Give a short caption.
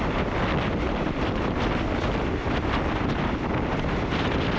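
Steady, loud wind rushing over the microphone at the open window of a moving passenger train, with the train's running noise underneath.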